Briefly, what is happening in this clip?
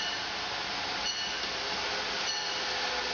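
Amtrak passenger train approaching and running into the station: a steady rumble and rush of the train, growing slightly louder as it draws near.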